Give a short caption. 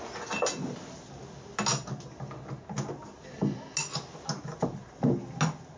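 Metal knocks and clinks from truing a round steel bar in a lathe's four-jaw chuck, the stopped chuck being turned and its jaws adjusted by hand. A string of about ten separate knocks, irregularly spaced.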